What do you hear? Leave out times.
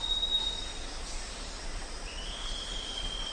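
Rainforest ambience: several birds calling over a steady, high insect drone.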